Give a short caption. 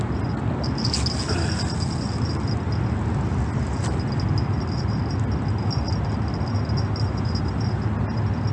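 Steady low outdoor rumble.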